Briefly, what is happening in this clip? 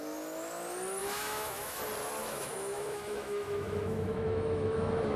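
Turbocharged Ford Barra straight-six in a drag car accelerating hard.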